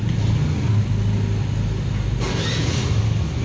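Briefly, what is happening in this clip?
A steady low mechanical hum.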